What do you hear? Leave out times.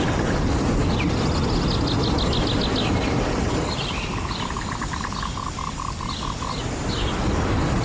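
Island nature ambience: many birds chirping.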